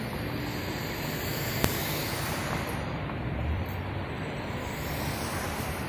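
Street traffic noise as cars drive slowly past close by: a steady low rumble of engines and tyres. There is a single sharp click about two seconds in.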